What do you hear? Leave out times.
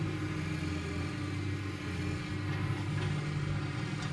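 Caterpillar hydraulic excavator's diesel engine running steadily under load as it demolishes a house, its note shifting as the machine works. Several crashes of the building breaking apart.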